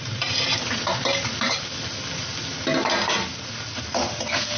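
Metal spatula (khunti) scraping and stirring minced chicken in a metal kadai, with irregular scrapes over a frying sizzle. Chopped green capsicum is tipped in and mixed through.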